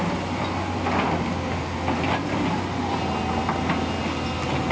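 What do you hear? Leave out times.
Diesel earthmoving machinery working, led by a Volvo crawler excavator digging soil. The engine drones steadily, a whine rises and falls as the engine and hydraulics load and ease, and the bucket and soil knock and clank irregularly.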